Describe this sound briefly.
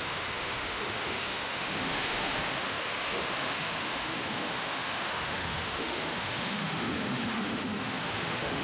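High-pressure washer spray rinsing down a dump truck: a steady, rain-like hiss of water jetting and splashing off the body.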